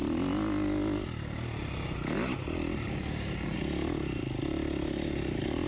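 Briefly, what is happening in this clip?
Off-road motorcycle (dirt bike) engine being ridden, its revs rising and falling constantly with the throttle and gear changes, with a few knocks from the bike.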